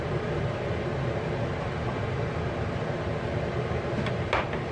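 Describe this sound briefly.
Steady low mechanical hum of a running kitchen fan.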